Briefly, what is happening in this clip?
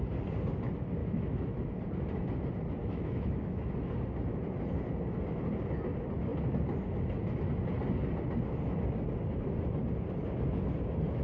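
New York City Subway 4 train running on elevated track, heard from inside the car.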